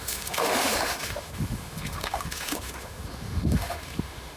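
Water splashing and sloshing in irregular bursts as a small hooked fish is drawn in at the water's edge, with a dull low knock about three and a half seconds in.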